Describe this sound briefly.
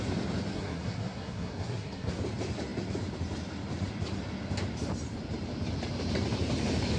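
Freight train hauled by a VL10u electric locomotive passing close by: a long, steady rumble and clatter of wagon wheels over the rail joints.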